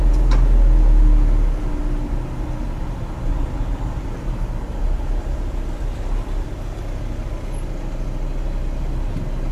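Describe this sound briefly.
A car being driven in town, heard from inside the cabin: a deep steady rumble of engine and tyres, with the engine note rising several times as the car accelerates and falling back at gear changes.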